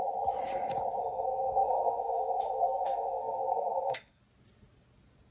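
HF transceiver's receiver hiss from its speaker on the 40-metre band, a steady narrow band of rushing noise shaped by the 500 Hz CW filter, with a few faint clicks as the radio is tuned down the band. About three and a half seconds in, a click and the noise cuts off suddenly as the rig switches to transmit for an SWR check.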